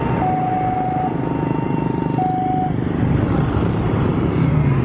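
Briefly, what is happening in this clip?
Jet airliner engine noise mixed with passing road traffic and motorbikes.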